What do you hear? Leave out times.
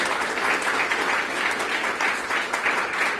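Audience applauding loudly and steadily, many hands clapping at once.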